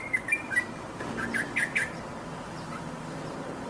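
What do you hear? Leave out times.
Yellow-vented bulbul singing.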